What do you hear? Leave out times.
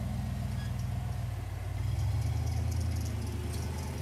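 Engine of a heavily modified Toyota FJ40 rock crawler on big tyres, revving up and down as it crawls over boulders and ledges.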